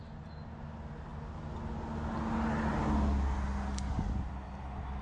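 A motor vehicle passing by: engine and tyre noise swell to a peak about three seconds in and then fade, with one sharp click about a second after the peak.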